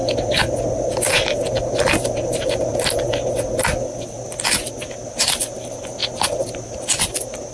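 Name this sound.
slime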